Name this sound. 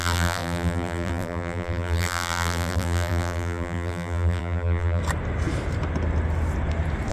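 fish splashing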